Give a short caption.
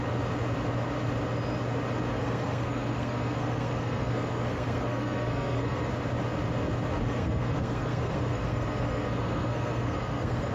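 Steady drone of rooftop ventilation equipment running.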